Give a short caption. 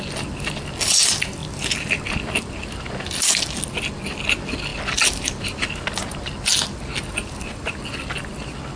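Close-miked chewing of cooked instant noodles eaten by hand.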